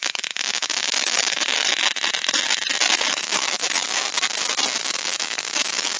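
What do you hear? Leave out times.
Compact trim router cutting a mortise in wood, a harsh crackling noise full of sharp spikes.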